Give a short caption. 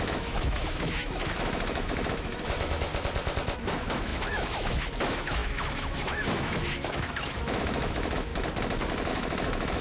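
Dense, continuous gunfire from many guns at once, shots overlapping without pause, in a battle scene's sound track.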